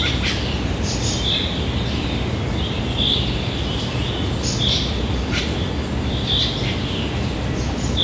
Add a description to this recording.
Active birds' life in that fine day. Birds are screaming, talking, flying and walking around. Many voices of various birds. Recorded with Zoom H2n 2ch surround mode